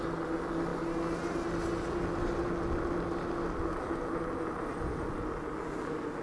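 Riding noise from a Himiway Cruiser electric fat-tire bike moving at speed: steady wind and road noise with a low, even hum over it.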